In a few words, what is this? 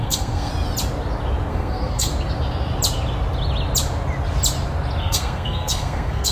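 chirping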